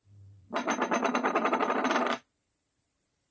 Sound effects > Other
Coin Spin Drop 01
The sound of a commemorative coin doing a slight spin and the wabbling before coming to a stop.
Coin, Fall, Metal, Spin, Wabble